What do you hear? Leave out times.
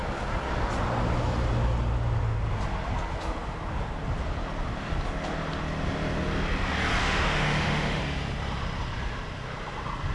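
Wind and road rumble on a handlebar-mounted GoPro as a road bike climbs.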